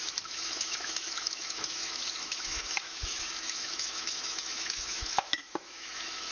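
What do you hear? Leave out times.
Kitchen tap running into a sink as the stainless steel twin gears of an Angel juicer are scrubbed with a brush under the stream.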